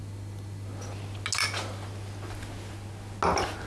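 A small metal spoon and a small glass bowl of raspberry jam clinking: a quick run of light clinks about one and a half seconds in, and another clink near the end.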